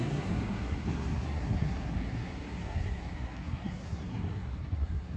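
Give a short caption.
City street traffic.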